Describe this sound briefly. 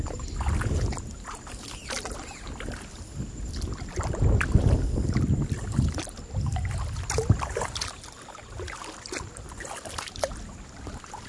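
Kayak being paddled on a calm river: small splashes and drips of water from the paddle blades, with scattered light knocks and ticks.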